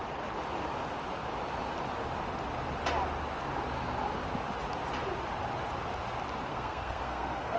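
Steady hiss of rain falling, with a brief distant shout a little after two and a half seconds in.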